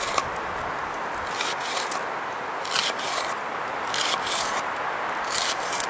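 Kitchen knife slicing through a red onion onto a wooden board: about a dozen crisp cuts, several coming in quick pairs.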